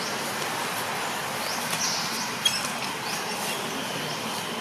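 Outdoor ambience: short, high, rising bird chirps a few times over a steady hiss, with a single sharp click about two and a half seconds in.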